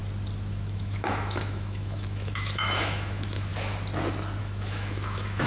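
Light clicks and knocks, with one short ringing clink near the middle, as someone eats takeaway food from cardboard boxes, over a steady low hum.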